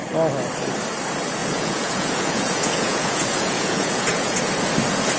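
The flood-swollen Ciliwung River rushing past in a fast, heavy torrent of muddy water, a steady, even rush of water noise.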